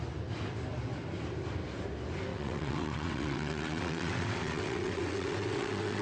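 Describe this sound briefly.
A pack of Thunder Bomber dirt-track stock cars racing on a dirt oval, engines running hard under throttle.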